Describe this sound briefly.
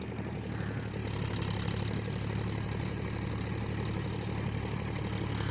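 Powertrac Euro 50 tractor's three-cylinder diesel engine running steadily at about 1500 rpm in third gear low range, pulling a 6-foot rotavator through wet paddy mud. It grows steadily louder as the tractor comes closer.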